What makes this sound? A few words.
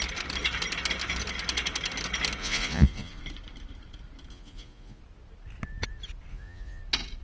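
winch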